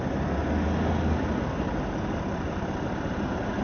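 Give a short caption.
Steady engine and road-traffic noise with a low hum.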